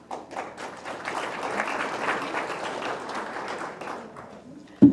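Audience applauding, building up over about two seconds and then dying away. A single sharp thump comes near the end.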